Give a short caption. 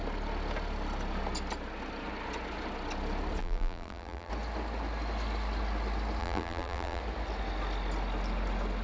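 Caterpillar D6D crawler's six-cylinder diesel engine running steadily under load as it pulls an 8-furrow mounted plough.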